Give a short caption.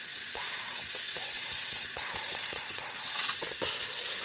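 Two battery-powered Thomas & Friends toy engines pushing head to head on plastic track, stalled against each other. Their motors run with a steady high whir, and their wheels click and hiss as they spin on the track.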